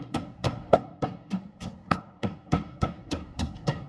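Pestle pounding chillies and salt in a mortar: a steady, even run of strikes, about three to four a second.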